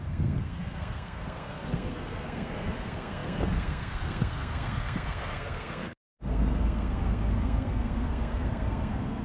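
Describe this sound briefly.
Town street ambience: road traffic passing with a steady low rumble.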